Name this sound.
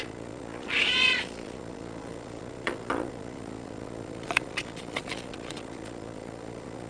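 cat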